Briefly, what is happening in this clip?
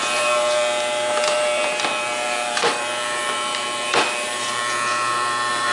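Wahl Pet Clipper Basic Series (model 9160-210) running with a steady electric buzz as it clips a small dog's coat. Sharp clicks come now and then, louder than the buzz.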